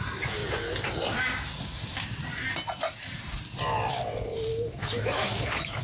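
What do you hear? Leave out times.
A slotted metal skimmer scraping and clinking against a black iron wok as rice-flour dough fries in a little oil, with a light sizzle.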